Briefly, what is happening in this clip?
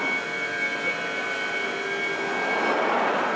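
Passenger train running on the rails, a steady noise of wheels on track with faint high-pitched wheel squeal.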